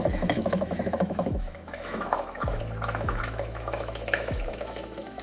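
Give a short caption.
Wooden saag masher (madani-style ghotna) working thick cooked saag in an aluminium pressure cooker: rhythmic wet scraping and rubbing of wood against the greens and the pot.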